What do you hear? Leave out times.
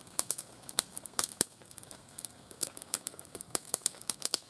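Crisscross fire of dry split kindling and feather sticks crackling and snapping as it catches, many sharp pops in quick irregular succession.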